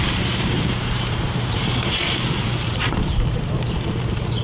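Apple juice sprayed onto pork in a chulengo barrel smoker: two short hisses of spray about two seconds apart, then a sharp click about three seconds in, over a low steady hum.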